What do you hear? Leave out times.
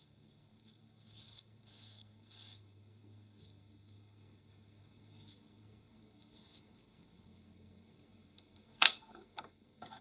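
Palette knife scraping and smearing thick paint across a smooth surface in a series of soft strokes.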